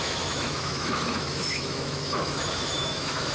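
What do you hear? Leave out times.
SANY SY225 excavator's diesel engine running steadily under load, with rock clattering now and then as its bucket digs stone and tips it into a dump truck's bed.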